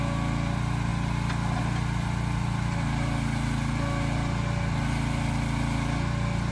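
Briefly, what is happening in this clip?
Mini excavator's Briggs & Stratton 420cc single-cylinder gas engine running steadily as the boom, arm and bucket are worked.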